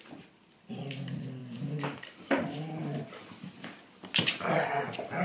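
German Shorthaired Pointers growling in rough play: a series of low, wavering growls that start about a second in, with a couple of sharp knocks from the scuffle.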